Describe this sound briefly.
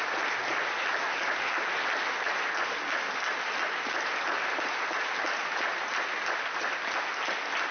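Theatre audience applauding steadily, many hands clapping in a dense, even patter that holds at the same level throughout.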